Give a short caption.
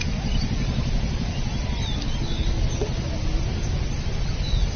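Rural outdoor ambience.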